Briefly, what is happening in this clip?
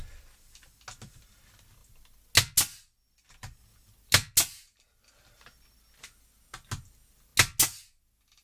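Pneumatic 18-gauge brad nailer firing nails up through shiplap ceiling boards.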